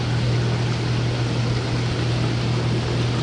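Steady hiss of circulating aquarium water with a low, even hum from the system's pump.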